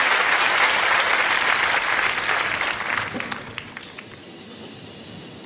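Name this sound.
audience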